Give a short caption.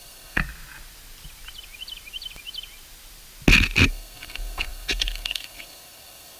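Camera handling noise.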